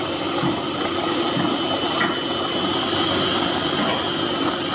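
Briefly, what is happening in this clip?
Electric blender with a stainless steel jar running at full speed.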